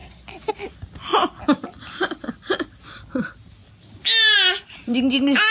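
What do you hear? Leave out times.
An infant's soft, short coos and babbling.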